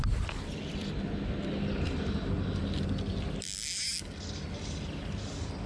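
A fly reel's click-pawl ratchet buzzing once for about half a second as line is pulled off the spool, with a few small clicks near the start. A steady low motor hum runs underneath.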